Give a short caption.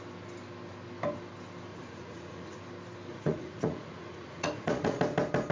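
Chef's knife chopping parsley on a thick end-grain wooden chopping block.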